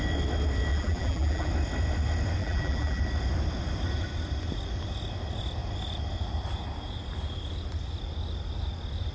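Crickets and other insects trilling steadily in a high, even chorus over a low rumble from a departing freight train that slowly fades away.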